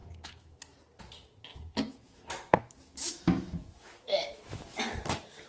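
A person chewing a jelly bean close to the microphone: irregular wet mouth clicks and smacks, with a few short wordless vocal sounds in between.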